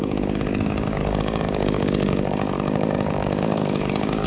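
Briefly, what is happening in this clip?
Small battery-powered top-handle chainsaw revving up in short bursts while pruning pine limbs, its motor whine rising, holding and falling away each time with no idle between. About six bursts.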